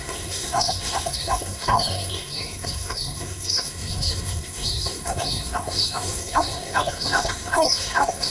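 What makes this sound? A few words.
animal calls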